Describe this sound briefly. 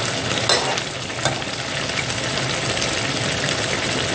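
A pan of sour dried-fish broth boiling with a steady bubbling hiss.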